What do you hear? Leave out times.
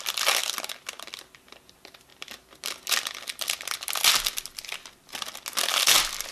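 Packaging crinkling and rustling as it is handled and unwrapped, broken by three sharp knocks.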